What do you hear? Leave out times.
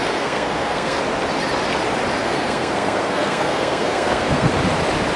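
A steady rushing noise.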